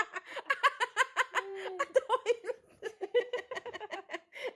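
A person laughing in rapid giggling bursts, breaking off briefly about three seconds in, then laughing again.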